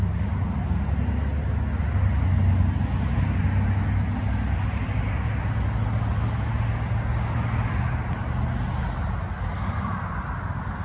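Motor vehicle noise: a low, steady engine rumble under road hiss that swells in the middle and eases near the end.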